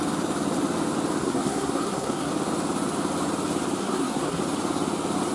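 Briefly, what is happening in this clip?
Mobile rice-milling machine running steadily, its engine and mill going without letup as paddy is milled.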